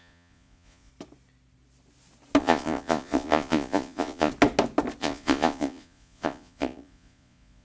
Running Footsteps on Wood Stairs
HIGH VOLUME WARNING. Foley recording of a person running up/down hardwood stairs with sneaker shoes on (specifically Vans).
step, floor, foley, foot, wood, stair, creaky, shoes, squeaking, hardwood, running, stairs, footsteps, shoe, steps, walk, run, feet